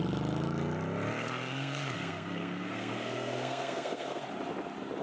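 Mercedes G-Class SUV engine accelerating past, loud at first, its note dipping and then climbing again, then fading as it pulls away down the road.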